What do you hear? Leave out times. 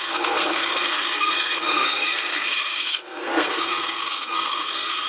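Vertical band saw cutting a thin sheet-metal disc.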